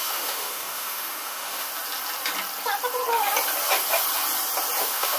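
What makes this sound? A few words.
frying onions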